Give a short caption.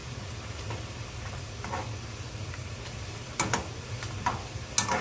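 Kitchen sounds at a pan on the cooktop.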